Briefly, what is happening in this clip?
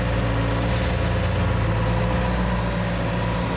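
Yanmar Vio50 mini excavator's diesel engine running steadily while its motion alarm beeps in a regular series of single-tone beeps.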